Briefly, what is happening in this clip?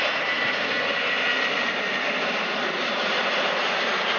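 Boeing 737-800's CFM56-7B turbofan engines at takeoff thrust through the takeoff roll, liftoff and climb-out: a steady high fan whine over broad engine noise.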